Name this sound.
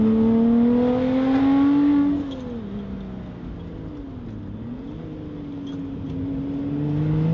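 car engine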